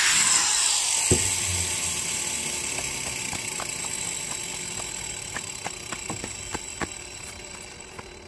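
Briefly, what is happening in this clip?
Angle grinder with a masonry disc cutting out a cracked mortar joint in a concrete block wall, its pitch dipping and rising as the disc bites into the joint.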